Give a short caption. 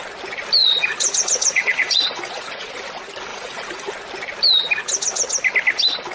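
Bird chirps.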